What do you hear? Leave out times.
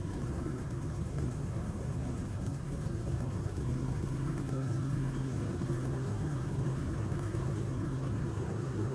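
Carburetted Nissan VG30 3.0-litre V6 idling steadily, its carburettor fitted with a Percy's Adjust-A-Jet for tuning the fuel mixture.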